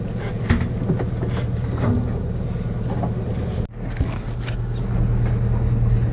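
A fishing boat's engine running with a steady low hum, with scattered light clicks and knocks over it. The sound cuts out for an instant about three and a half seconds in.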